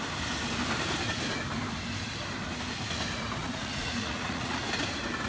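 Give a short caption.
Florida East Coast Railway intermodal freight cars, double-stack container cars and trailer flatcars, rolling steadily past, the wheels rumbling and clacking on the rails.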